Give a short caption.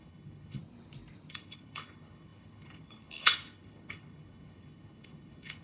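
Scattered clicks and snips from scissors and craft materials being handled.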